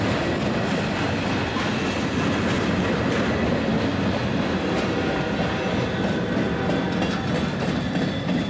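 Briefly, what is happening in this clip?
CSX freight train of loaded ash container flatcars rolling past, a steady rumble and clatter of wheels over rail joints.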